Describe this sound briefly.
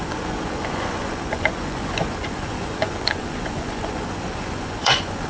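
A ratchet with a 4 mm hex bit loosening a motorcycle brake lever's pivot pin: scattered, irregular metal clicks.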